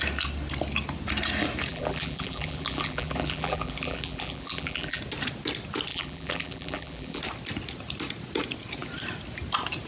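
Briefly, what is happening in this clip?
Close-up gum chewing: soft, irregular wet clicks and smacks of the mouth working a piece of chewing gum.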